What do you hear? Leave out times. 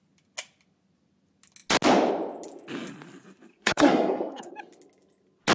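AR-15 rifle fired in single shots, each with a long reverberant tail off the walls of an indoor range: a few faint clicks first.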